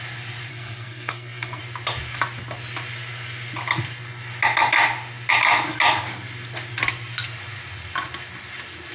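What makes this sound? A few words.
clattering objects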